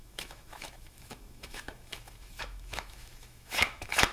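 A deck of tarot cards being handled and shuffled by hand: scattered light clicks of cards flicking, quickening into a fast run of card flicks near the end.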